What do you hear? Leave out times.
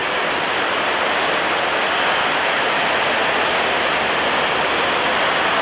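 Steady rushing noise of rough surf and wind, loud and even, with no single waves standing out.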